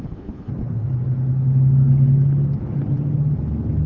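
A low, steady engine-like hum that comes in about a second in, swells, breaks off briefly near three seconds, and then resumes.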